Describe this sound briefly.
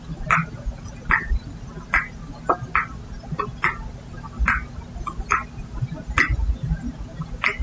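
Mouth clicks and pops made with the tongue and lips right up against a microphone.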